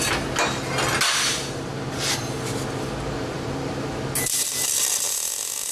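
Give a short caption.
Arc welding steel brackets: the arc's crackling sizzle runs in two stretches, with a brief break between them.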